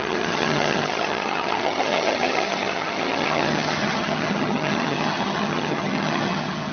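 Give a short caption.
A diesel-hauled passenger train passing close by.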